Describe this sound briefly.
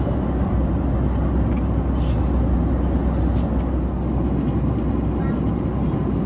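Steady cabin noise of a Boeing 737 MAX at cruise altitude: an even, low rumble of engine and airflow that holds without change.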